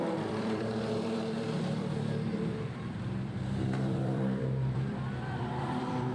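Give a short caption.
Engines of a car and motorcycles passing close by in a steady stream of traffic, loud and continuous, with their pitch sliding slowly down as they go past.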